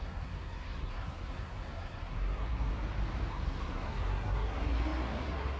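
Steady traffic noise from a busy city road, a continuous low rumble with a hiss of passing cars that swells a little midway through.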